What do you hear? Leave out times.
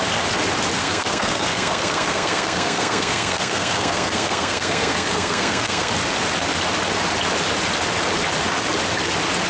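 Steady rain falling, an even hiss with scattered individual drops ticking close by.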